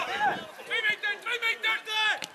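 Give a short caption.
Men's voices calling out and talking during a football match, players and spectators overlapping.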